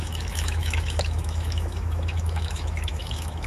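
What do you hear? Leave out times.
Blue coolant being poured from a plastic jug into a 1993 Volvo 240's plastic coolant expansion tank, a steady pour over a steady low hum.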